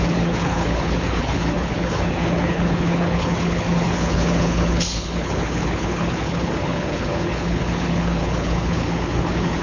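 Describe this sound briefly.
Mitsubishi ML2512HV CNC laser cutter running while cutting sheet metal: a loud, steady hiss and machine noise with a constant low hum.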